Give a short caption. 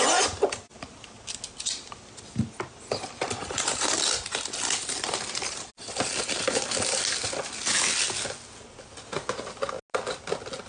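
Plastic wrap crinkling and cardboard tearing as a trading-card blaster box is opened by hand, in irregular bursts of rustling and ripping.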